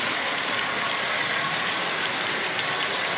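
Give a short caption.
Several model trains running at once on a model railway layout: a steady whirr of small electric motors and metal wheels on the rails.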